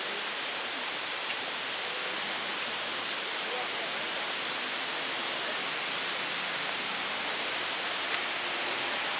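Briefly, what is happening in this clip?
Steady rushing of a waterfall and the river below it, an even hiss without breaks.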